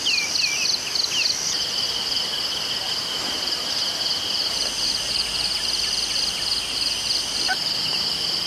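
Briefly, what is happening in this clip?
Steady high-pitched insect chorus trilling in rapid pulses.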